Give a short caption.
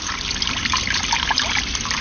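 A thin stream of water trickling and dribbling at a well, with many small drips. It feeds a little water-driven contraption that is turning only very slowly.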